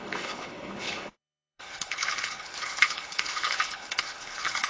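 Wooden spoon stirring carrot cake batter in a bowl, folding in the baking powder: a run of irregular soft scrapes and taps against the bowl, broken by a brief dead gap about a second in.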